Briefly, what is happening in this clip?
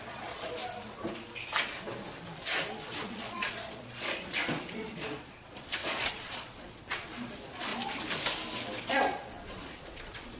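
Steel rapier blades clashing and scraping in a fencing bout.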